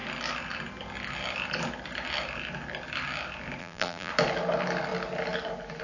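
Hand-cranked geared drill turning with a gear-driven whirring and clicking as its bit bores a small pilot hole into a roasted maple guitar headstock. A sharp click comes a little before four seconds in.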